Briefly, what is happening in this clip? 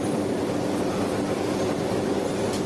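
Braised egg production line running: the steady noise of its conveyor and machinery, with a low hum that swells and fades and a few faint ticks.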